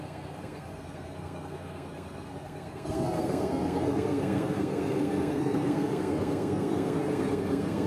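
Shacman tractor head's diesel engine idling, then about two and a half seconds in it is revved up with the accelerator pedal and held at a raised speed of around 1,800 rpm, easing off right at the end. The rev-up shows the pedal, which has a fault that makes it cut out, responding under test.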